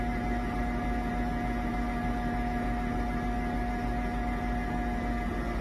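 Diesel locomotive engine running steadily, a constant low rumble with a steady droning hum.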